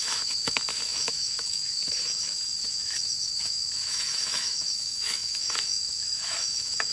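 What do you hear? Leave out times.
Insects chirring steadily in a continuous high drone.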